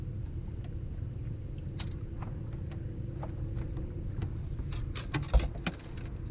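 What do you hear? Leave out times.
A steady low motor drone with a faint hum in it runs throughout.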